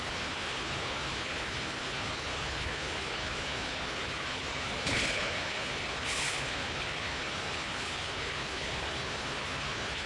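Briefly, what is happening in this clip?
Steady hiss of gym fans.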